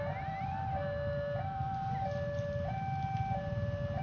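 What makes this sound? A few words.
level crossing alarm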